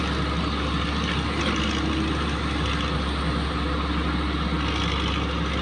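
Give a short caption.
Caterpillar tracked excavator working, its diesel engine running steadily and pulling harder for stretches as the boom swings and the bucket digs.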